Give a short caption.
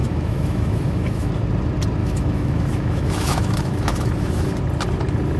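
Plastic bag crinkling and rustling as food and items are handled inside a car, over a steady low cabin hum.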